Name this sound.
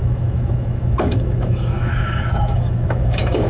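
background hum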